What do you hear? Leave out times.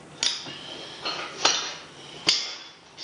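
Steel hand tools clinking and knocking against the engine's front pulley and block as the pulley is worked loose by hand: a handful of sharp metallic clinks with brief ringing.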